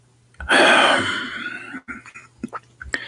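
A man's breathy sigh into the microphone about half a second in, fading out over most of a second, followed by a few faint clicks and a short breath near the end.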